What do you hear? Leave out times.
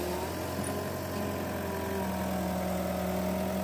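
Sumitomo hydraulic excavator's diesel engine running steadily.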